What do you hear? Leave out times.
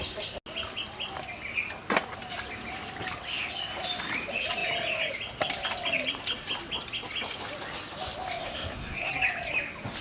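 Birds chirping and calling: rapid high trills alongside repeated lower arched calls, with a few light clinks.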